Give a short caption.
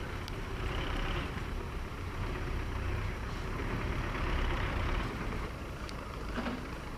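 Diesel engine of a tractor-based front loader running steadily, a low rumble.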